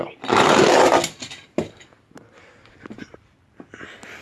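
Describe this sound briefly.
Two toy monster trucks released down a plastic ramp track.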